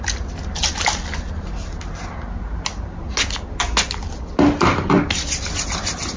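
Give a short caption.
Steel ball chain and small jewellery findings handled on a wooden desk: scattered sharp clicks and taps, a little chain rattle and rubbing, and a few crisp snips as wire cutters cut the ball chain to length.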